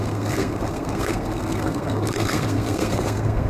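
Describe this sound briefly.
Thin plastic bag crinkling and crackling as it is handled and pulled open, a scattered series of sharp crackles over a faint steady low hum.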